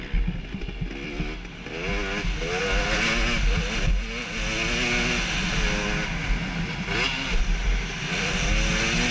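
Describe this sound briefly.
2017 KTM 250 SX two-stroke motocross bike's engine, heard from the bike's onboard camera, revving hard and dropping back again and again as it is ridden flat out around the track.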